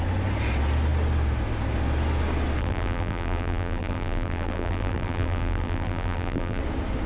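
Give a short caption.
2019 Ram 1500 Rebel pickup driving an off-road trail: a steady, heavy engine and drivetrain rumble.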